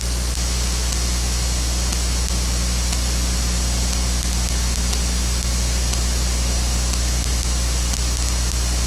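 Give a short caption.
Recording noise only: a steady hiss and a low hum.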